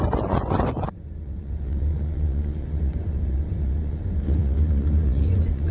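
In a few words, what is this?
vehicle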